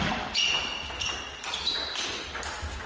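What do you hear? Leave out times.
Table tennis rally: the ball clicking and pinging sharply off the bats and the table in an irregular quick back-and-forth.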